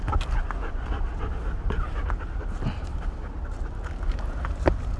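German Shepherd panting steadily while walking, with footsteps and small crackles on a dry, leaf-littered trail.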